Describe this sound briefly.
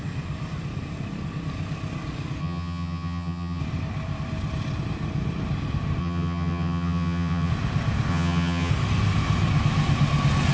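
Diesel locomotive hauling a freight train of open wagons, approaching and growing steadily louder, with its engine running throughout.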